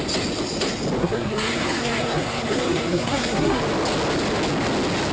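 Train running slowly along the track: a steady, loud noise of wheels on rail, with a few sharp clicks as the wheels cross rail joints.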